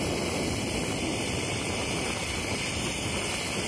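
Steady, loud rushing of a fast white-water mountain river, with wind on the microphone.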